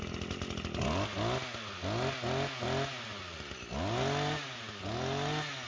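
Echo two-stroke brush cutter engine idling, then blipped on the throttle. About a second in comes a quick series of short revs, then three longer revs that each rise and fall back. The seller calls it quiet and very smooth running.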